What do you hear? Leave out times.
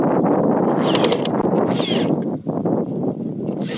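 Cordless drill driving screws into wooden slats.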